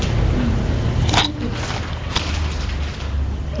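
Steady low rumble and hum of an open lecture microphone, with two sharp clicks about a second apart in the first half. A voice starts just before the end.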